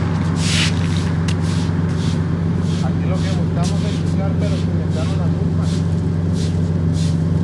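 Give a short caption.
Night street ambience: a steady low hum.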